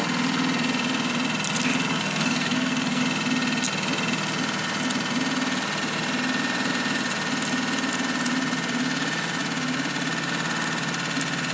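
Boat outboard motor running steadily at low speed while trolling, an even hum throughout.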